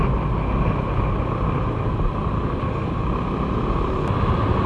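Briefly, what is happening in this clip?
Yamaha Mio scooter under way, heard from a helmet camera: a steady engine drone with heavy wind and road rumble.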